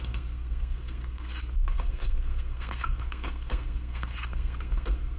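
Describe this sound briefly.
Tarot cards being dealt and laid down one by one on a bare wooden table: soft, scattered taps and slides of card stock against the wood, over a steady low hum.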